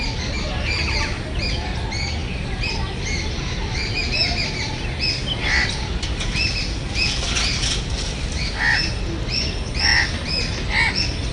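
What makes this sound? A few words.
bird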